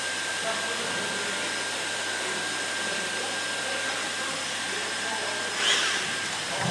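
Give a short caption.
Hot-air blower of a WELDY booster EX2/EX3 extrusion welder running: a steady airy hiss with a thin high whine.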